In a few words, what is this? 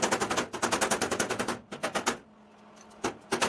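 hammer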